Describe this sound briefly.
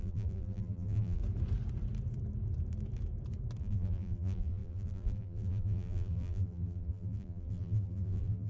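Car road noise heard from inside the cabin: a steady low rumble of engine and tyres.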